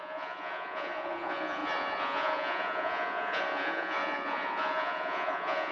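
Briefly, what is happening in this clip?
A ring of eight church bells, newly restored with new headstocks and sealed bearings, rung full-circle in change ringing on their first test ring.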